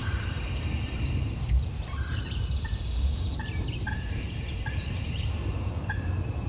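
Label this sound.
turkey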